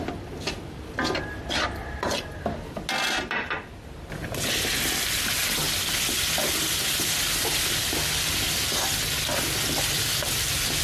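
Metal spatula scraping and clicking against a metal wok. About four and a half seconds in, straw mushrooms go into the hot oil and a steady sizzle starts suddenly, with the spatula scraping as they are stir-fried.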